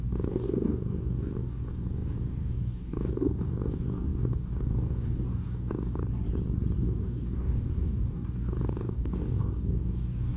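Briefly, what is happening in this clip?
Kitten purring steadily while being stroked.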